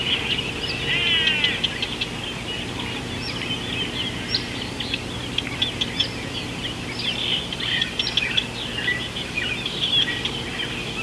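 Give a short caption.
A chorus of many birds chirping and twittering continuously.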